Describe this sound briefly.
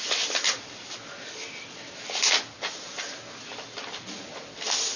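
A sheet of paper being folded and creased by hand: scattered short rustles and crinkles.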